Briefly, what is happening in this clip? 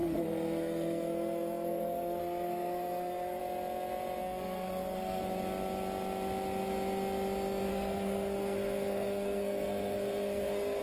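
Puma race car's engine heard from inside the cockpit under hard acceleration. Its note climbs slowly and steadily.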